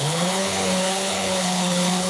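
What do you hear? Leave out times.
Large two-stroke chainsaw cutting through wooden boards at high throttle.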